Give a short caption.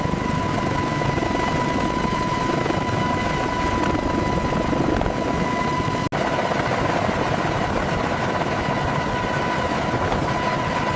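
Military helicopter hovering.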